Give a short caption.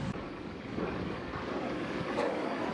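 Zierer tower coaster train running over its steel track, a steady low rumble.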